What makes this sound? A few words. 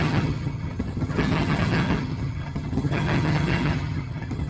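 freight train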